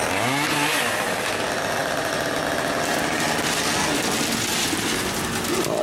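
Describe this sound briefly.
Chainsaw engine revving in short bursts.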